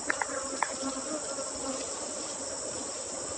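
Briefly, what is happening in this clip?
Honeybees buzzing around a wild colony's hive in a hollow tree as it is opened for its comb, the buzz coming and going in waves as bees fly close, over a steady high-pitched insect chorus.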